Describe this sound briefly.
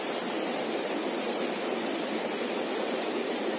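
Shallow rocky stream rushing over stones and small cascades.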